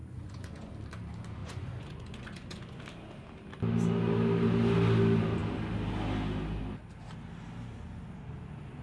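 Plastic flour bag crinkling with small clicks as it is handled and cut open. Then a loud, steady engine sound runs for about three seconds, starting and stopping abruptly.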